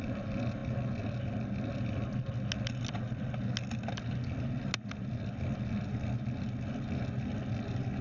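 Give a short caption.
Steady low rumble of wind and tyre noise on a handlebar-mounted GoPro as a mountain bike rides along tarmac in a pack of riders. Scattered sharp clicks and knocks come from the bike.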